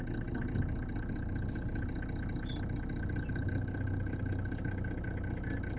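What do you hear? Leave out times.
Interior sound of a 2005 Mercedes-Benz O530 Citaro city bus under way, its inline-six OM906hLA diesel running steadily.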